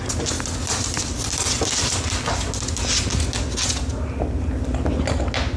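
Irregular scuffling, clicking and rustling as two playing dogs' claws and paws scrabble on a hardwood floor.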